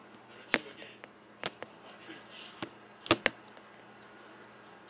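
A handful of short, sharp clicks and knocks, irregularly spaced with a close pair about three seconds in, over faint room tone.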